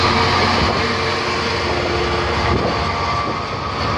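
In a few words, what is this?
freight train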